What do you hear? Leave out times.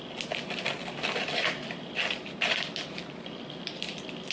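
Crinkling and crackling of a plastic rice-cracker tray and wrapper as crackers are pulled out of it by hand, a string of irregular short clicks and rustles.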